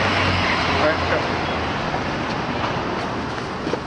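Busy city street ambience cutting in abruptly just after the start: a steady traffic rumble with a babble of voices.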